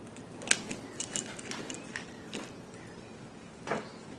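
A steel pry tool scraping and clicking against the roller cage of a worn pinion bearing from a Chevy Suburban rear axle as the cage is broken apart to get at the pressed-on inner race. It makes scattered short metallic clicks and scrapes.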